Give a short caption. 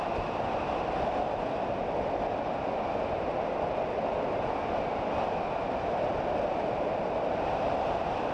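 Steady, loud rush of airflow over a wing-mounted GoPro on a hang glider in flight, with no breaks.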